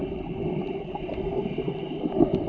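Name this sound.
underwater water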